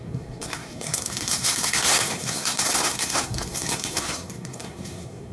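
Foil trading-card pack wrapper crinkling and crackling as it is opened and the cards are pulled out, for about four seconds, loudest in the middle.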